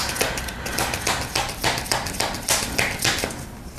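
Tarot cards being shuffled by hand, a run of light clicks and slaps about three a second as the cards drop from hand to hand, stopping near the end.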